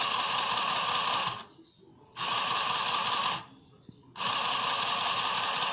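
Irit HOME ARP-01 mini electric sewing machine stitching through fabric, running in three spells of one to two seconds with brief stops between.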